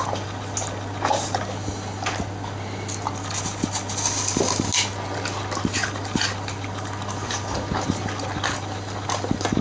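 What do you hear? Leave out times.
Staffordshire bull terrier biting and chewing pieces of apple held out by hand: irregular crisp crunches and mouth clicks.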